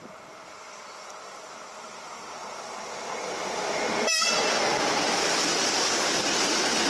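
Freight train with a locomotive approaching, growing steadily louder, then passing close by with a loud rush of wheels on rail, with a short horn toot as the locomotive draws level. The sound cuts off suddenly near the end.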